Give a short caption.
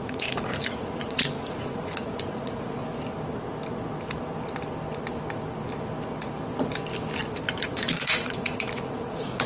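Small irregular clicks and taps of a precision screwdriver working the tiny screws and plastic casing of a LeapFrog Tag reading pen.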